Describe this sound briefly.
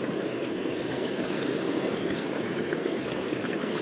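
Running water, a steady trickling and splashing like a small stream, with many small drips and plinks through it.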